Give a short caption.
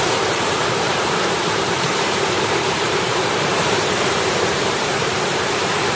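Choppy current of the Columbia River rushing and breaking in small waves against a pebble shore: a steady, loud wash of water noise with slight swells.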